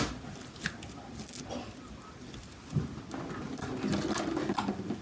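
Slime being kneaded and squeezed by hand: soft squelching with irregular sharp clicks and pops, the loudest few near the end.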